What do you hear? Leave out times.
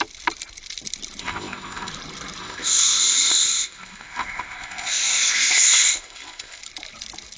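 Underwater.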